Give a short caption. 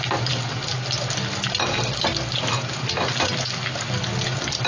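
An egg frying in oil in a nonstick frying pan: steady sizzling with scattered pops and crackles, over a low steady hum.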